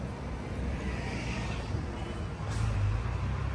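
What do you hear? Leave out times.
City street traffic: a steady low engine rumble from passing vehicles.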